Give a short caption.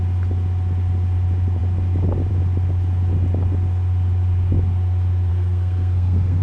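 Steady low hum and rumble of a VIA passenger train standing at the platform, its diesel locomotive and car ventilation running, with wind buffeting the microphone and a few faint knocks.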